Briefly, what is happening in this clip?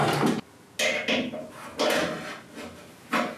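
Metal clatter and scraping as steel control cables are handled and fed through a Vespa's pressed-steel body, with many sharp knocks and several long stretches of rubbing.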